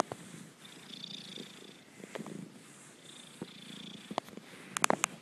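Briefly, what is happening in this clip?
Domestic cat purring close to the microphone, a low pulsing purr that goes on without a break while its belly is touched. A few sharp clicks cut through it.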